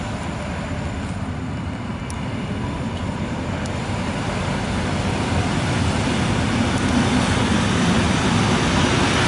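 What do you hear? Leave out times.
Two coupled EN57AKM electric multiple units arriving at a platform.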